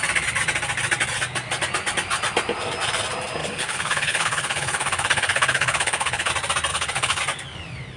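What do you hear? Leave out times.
Electric drill spinning a zirconia flap disc mounted on a bolt, grinding against a painted wall: a loud, rasping scrape with rapid chatter over the motor's whine.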